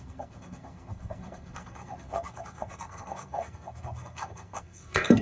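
White pastel pencil scratching lightly on pastel paper in a series of short strokes, touching in a white marking.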